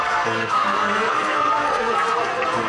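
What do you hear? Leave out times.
Many voices at once: a studio crowd shouting and chattering, with no clear words.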